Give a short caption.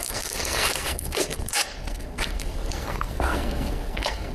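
Close-miked eating of whole large prawns: irregular sharp cracks and crunches as the shells are bitten and chewed, with wet mouth noises between them.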